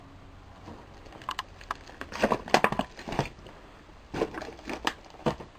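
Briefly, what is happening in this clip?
Footsteps crunching and crackling over debris on the floor.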